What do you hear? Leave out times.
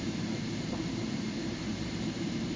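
Steady cabin noise of a Boeing 777-300ER taxiing after landing: its GE90 engines running at taxi idle, heard from inside the cabin as a low rumble with a faint steady whine.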